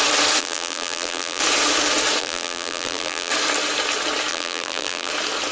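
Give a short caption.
Sweet-and-sour sauce poured into a hot pan of fried pork and vegetables, sizzling steadily and slowly dying down.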